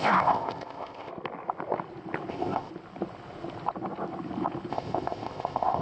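Muffled underwater sound picked up by a submerged camera in river water: a brief rushing surge about a third of a second in, then a faint steady hum with scattered sharp clicks and crackles.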